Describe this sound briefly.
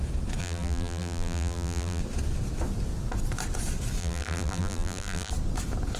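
Sheet of paper being folded and creased by hand into an origami crane: a running stream of short crackles and rustles, with a few sharper clicks and low handling bumps.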